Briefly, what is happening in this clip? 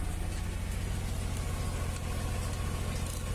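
Zetor 5011 tractor's three-cylinder diesel engine running steadily under load as it pulls a two-furrow plough, heard from the cab.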